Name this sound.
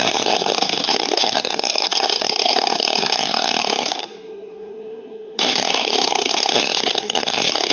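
welding arc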